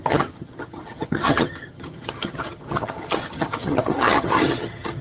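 Cardboard drone box being worked open by hand and pulled off its foam insert: scattered scrapes, rubs and light knocks of cardboard, with a longer rustling slide near the end.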